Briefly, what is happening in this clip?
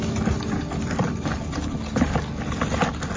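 Leaves and stems of strawberry plants rustling and crackling as hands pick berries, with scattered small clicks and snaps.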